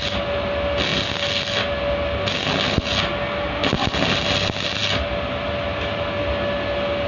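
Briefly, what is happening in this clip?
Stick (arc) welding: the electrode crackles and hisses in stretches.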